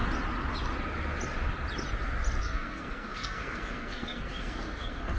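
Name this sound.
birds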